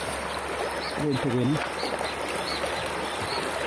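Swollen river in flood, its muddy water rushing with a steady noise. About a second in, a short voice sound rises above the water and is the loudest thing heard.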